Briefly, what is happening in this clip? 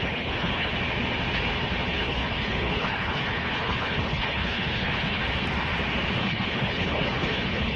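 Express passenger train running at speed, heard from an open coach doorway: a loud, steady rush of wheel-on-rail and running noise.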